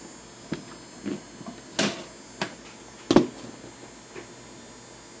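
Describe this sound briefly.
A handful of irregular clicks and knocks.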